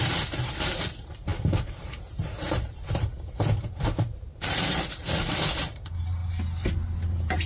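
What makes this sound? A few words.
handling noise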